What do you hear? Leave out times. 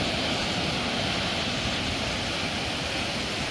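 Ocean surf breaking and washing over the shallows as a steady rush of white water.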